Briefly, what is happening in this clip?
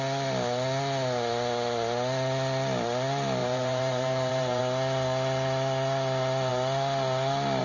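Two-stroke chainsaw running at full throttle, its pitch repeatedly dipping and recovering as the chain bites into wood.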